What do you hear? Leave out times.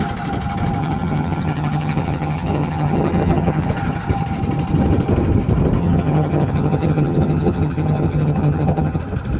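Single-cylinder engine of an old walk-behind hand tractor running continuously as it works a flooded, muddy rice paddy, its level swelling and easing at times.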